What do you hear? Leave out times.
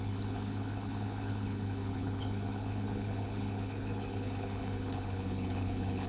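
Caterpillar D6R XL bulldozer's diesel engine running steadily.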